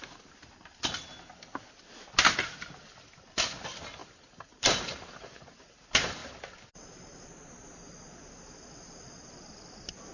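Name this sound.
insects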